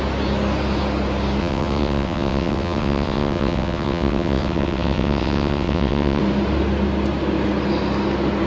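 A steady low mechanical hum with a constant pitch, unchanging throughout.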